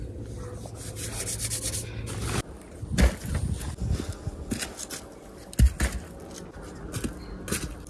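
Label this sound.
handling noise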